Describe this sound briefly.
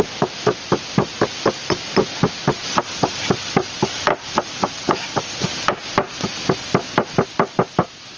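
Pestle pounding red chilies and garlic in a stone mortar.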